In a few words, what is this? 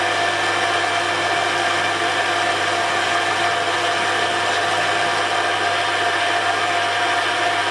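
metal lathe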